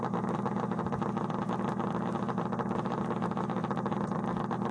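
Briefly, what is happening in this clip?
Snowmobile engine idling steadily close by, an even engine note that holds the same speed throughout.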